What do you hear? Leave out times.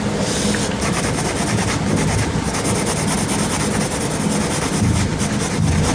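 Colored pencil scratching on paper in many short strokes, faint.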